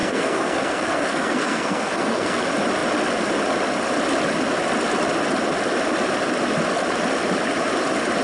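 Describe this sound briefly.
Shallow river rushing steadily over rapids and stones.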